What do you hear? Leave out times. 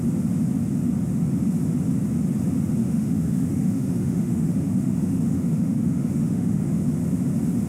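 River rapids rushing: a steady, even roar of water, heaviest in the low range, that stays at the same level throughout.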